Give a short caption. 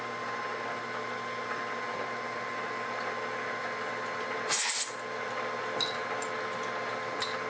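Vertical milling machine's spindle running steadily with a small drill in the chuck, drilling blind holes in aluminum soft jaws.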